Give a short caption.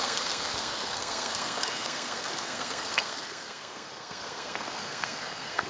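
Hot spring water pouring down a mineral-stained rock face.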